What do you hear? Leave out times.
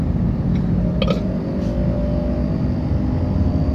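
Steady low engine and road rumble heard from inside a moving car.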